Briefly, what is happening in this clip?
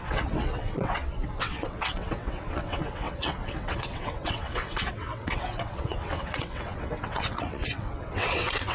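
Close-miked chewing and biting of a sausage: many short wet mouth clicks and smacks.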